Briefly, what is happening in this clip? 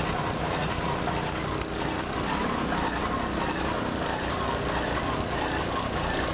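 The engine of a trailer-mounted portable water pump running steadily at a constant speed while it pumps out floodwater.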